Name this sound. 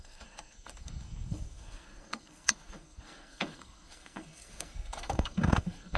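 tool handling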